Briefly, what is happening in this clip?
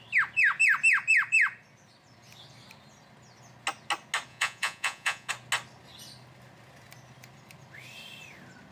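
Female Javan myna (jalak kebo) calling vigorously.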